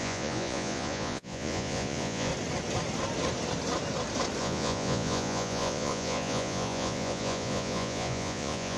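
Bus diesel engine idling steadily, with a momentary break in the sound about one and a half seconds in.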